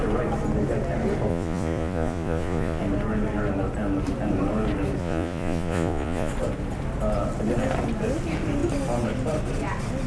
waiting at the airport
2010 04 25 waiting in the denver airport for a flight to san francisco.